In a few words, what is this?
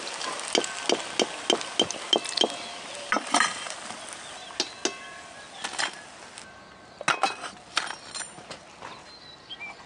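metal utensils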